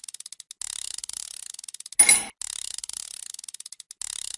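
Repeated scraping strokes on metal, each about a second long with a fine clicking texture. A single sharp metallic clink rings out about two seconds in.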